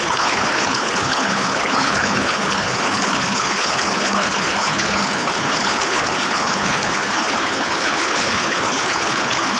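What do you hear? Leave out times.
Water trickling and splashing steadily down a tiered decorative tabletop fountain, pouring from one shell-shaped bowl into the next.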